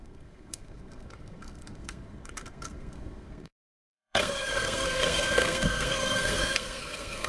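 A few light clicks and knocks as an egg goes into a plastic mixing bowl. Then an electric hand mixer runs loud and steady, its beaters creaming the egg into butter and sugar, with a motor whine that drops in pitch near the end.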